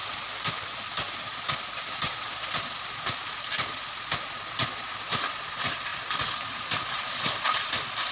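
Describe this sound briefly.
Jain rain gun sprinkler throwing a high-pressure jet of water.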